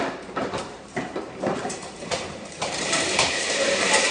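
Plastic wheels of a push-along ride-on toy car rattling over an elevator door track and tile floor, making a string of irregular clicks and knocks.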